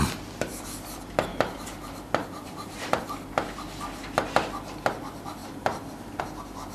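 A marker writing on a board: faint, short, irregular strokes and taps of the tip, about two or three a second, as letters are written out.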